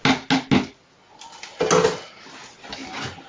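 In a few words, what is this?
cat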